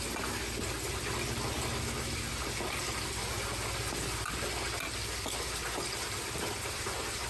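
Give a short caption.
Whole flour-dredged squid deep-frying in vegetable oil in a small deep fryer: a steady sizzle, with a few sharp clicks.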